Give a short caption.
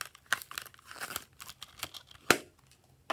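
Plastic toy compact clicking as it is handled and opened, and soft modelling clay being pulled and scraped out of its plastic trays: crackly, tearing handling noise in two bursts, with a few sharp clicks.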